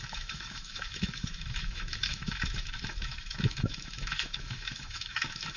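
Underwater reef ambience picked up by a diving camera: a constant fine crackling and clicking over a low rumble, with a few low thumps, the two loudest a little past the middle.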